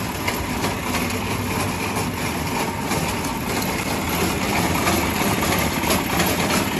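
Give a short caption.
Motor-driven mortar-and-pestle grinder running steadily, its wooden pestle turning and grinding sardai paste in the wide bowl.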